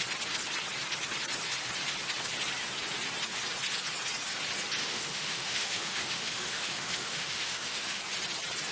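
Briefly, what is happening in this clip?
Steady, even hiss of falling rain, unbroken throughout.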